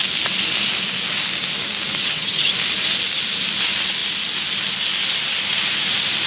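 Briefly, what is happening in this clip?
Thick beef steak sizzling steadily on a hot teppanyaki iron griddle: a high, even frying hiss with a few faint clicks.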